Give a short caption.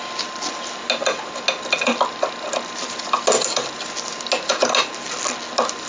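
Snap-ring pliers and a small screwdriver clicking against the metal of a Ford power steering gearbox's input shaft housing while a snap ring is worked out. The clicks are light and scattered, with a few sharper ones.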